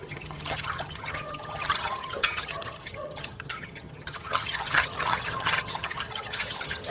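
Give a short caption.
Water splashing and trickling in a stainless steel bowl as raw pork intestines are washed by hand, squeezed and lifted so the water runs off them back into the bowl.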